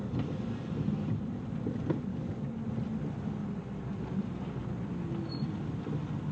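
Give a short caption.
RV engine and road noise heard from inside the cab.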